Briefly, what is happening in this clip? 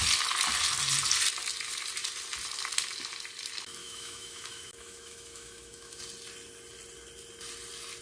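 Beaten egg sizzling and frying in a hot, oiled rectangular egg-roll pan while a spatula pushes and rolls the omelette.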